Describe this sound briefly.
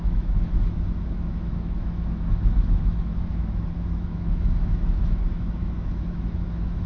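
Car cabin noise while driving.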